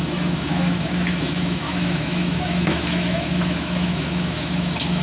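Omena fish frying in oil in a small pan, a steady light sizzle, with a few sharp clicks as a silicone spatula touches the pan to stir them; the loudest click comes about two and a half seconds in. A low pulsing hum runs underneath.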